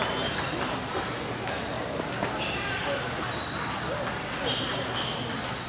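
Scattered sharp clicks of a celluloid table tennis ball on tables and paddles, about half a dozen, each ringing briefly, over a steady murmur of voices in a large hall.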